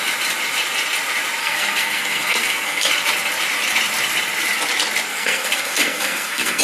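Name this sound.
model train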